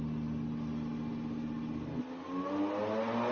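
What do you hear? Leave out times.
Supercharged Lamborghini Huracán LP610-4's V10 on a chassis dyno, heard from inside the cabin: it runs steadily at low revs.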